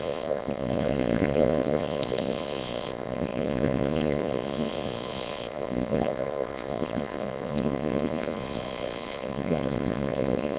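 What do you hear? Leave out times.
Scuba diver breathing through a regulator underwater.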